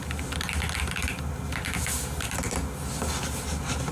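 Typing on a computer keyboard: three short bursts of keystrokes, the first about half a second in, the others around two seconds and just before three seconds.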